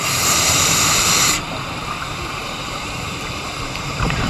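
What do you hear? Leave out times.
A scuba diver breathing through a regulator underwater.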